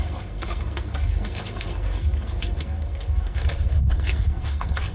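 Scored cardstock being folded and handled by hand: light crackles and rustles of stiff paper, with a soft low thump about three and a half seconds in.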